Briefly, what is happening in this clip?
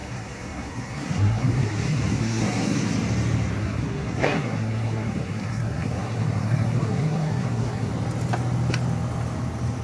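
Acorn stairlift's drive motor running with a steady low hum as the chair travels along its rail on a replaced single battery.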